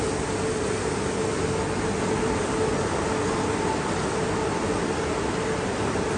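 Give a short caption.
Car wash tunnel side-wash brushes spinning and scrubbing along a car's sides under water spray, a steady rushing sound over a constant machinery hum.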